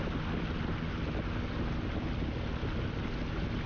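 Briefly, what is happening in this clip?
Small boat's outboard motor running steadily, a low engine hum under wind rushing over the microphone.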